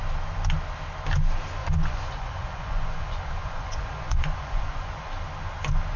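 Sparse, faint clicks of a computer mouse and keyboard, about six scattered through, with a mouse button, scroll wheel and Shift key in use. A steady low hum runs underneath.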